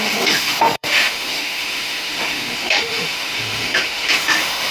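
Pork frying in a metal pan over a wood fire, sizzling steadily, with about six sharp knocks of utensils against the pan as it is stirred.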